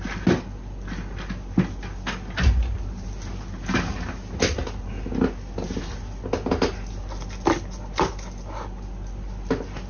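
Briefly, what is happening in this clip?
A person moving about and sitting down in a desk chair.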